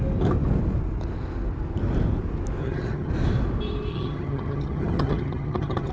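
Petrol glugging from a plastic bottle into a motorcycle fuel tank, over steady road-traffic noise. A vehicle horn sounds briefly about three seconds in and again, longer, near the end.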